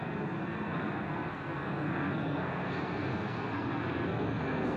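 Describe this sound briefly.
Jet engines of a climbing Boeing 757 airliner at takeoff thrust.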